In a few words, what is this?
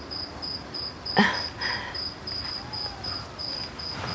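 cricket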